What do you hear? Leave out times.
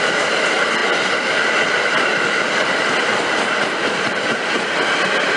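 Loaded double-deck car-transporter freight wagons rolling past, a steady rumble and clatter of steel wheels on rail, with a thin, steady high ringing over it.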